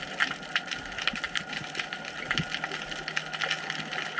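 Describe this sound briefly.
Underwater kelp-forest ambience picked up by the camera: a steady crackle of countless tiny clicks.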